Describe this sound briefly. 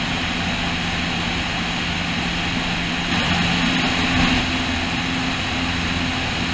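Cessna O-2A in cruise, heard from a camera mounted on the wing: the steady drone of its twin push-pull Continental IO-360 piston engines and propellers, mixed with rushing airflow.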